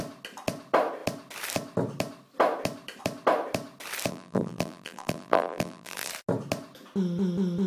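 Beatbox-like percussion, a string of irregular drum-like hits about two to three a second. In the last second they give way to a short run of pulsing, pitched tones.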